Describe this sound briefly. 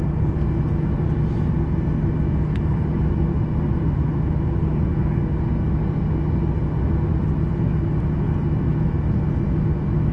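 Steady cabin drone inside a Boeing 737-800 on the ground before takeoff: engine and air-conditioning noise with two steady low hums under an even rush, holding level without change.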